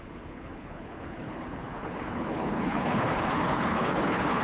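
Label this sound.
noise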